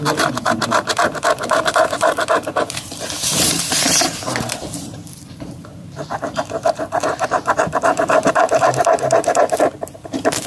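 Pen tip scratching on paper in quick back-and-forth strokes as a line is gone over to make it bolder. The strokes come about eight to ten a second, break off about four and a half seconds in, and start again a second or so later.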